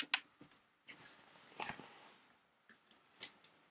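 Handling noise close to the phone's microphone: a couple of sharp clicks, a rustle lasting about a second and a half, then a few more clicks near the end.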